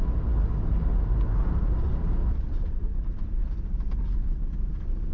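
Camper van on the move: a steady low road-and-engine rumble, with a faint whine that fades out about halfway through.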